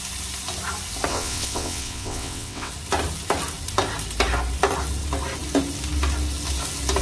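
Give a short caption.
Chopped onion, garlic, green pepper and tomato frying in a paella pan as a sofrito, a steady sizzle, while a long-handled metal skimmer stirs and scrapes across the pan.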